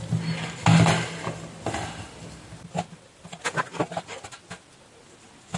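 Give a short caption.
Small plastic parts and wires handled.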